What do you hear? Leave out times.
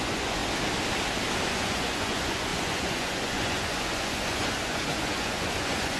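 Waterfall in full spate, swollen with snowmelt, pouring into its plunge pool and the river below: a loud, steady rush of water.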